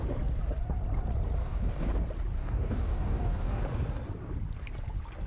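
Wind buffeting the microphone over sea water lapping against the boat's stern and the outboard's lower unit, with a single sharp click about four and a half seconds in.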